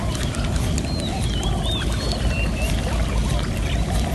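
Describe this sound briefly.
Small birds chirping in short rising and falling notes over a steady low rumble, with a few faint sharp clicks.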